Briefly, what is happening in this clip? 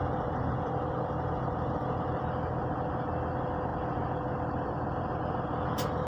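Diesel engines of heavy machinery (a wheel loader and a tractor) running.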